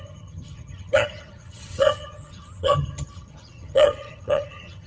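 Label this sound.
dog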